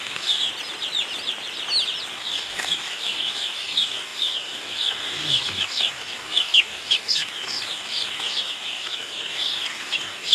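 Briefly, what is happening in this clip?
A large flock of young chicks peeping all together.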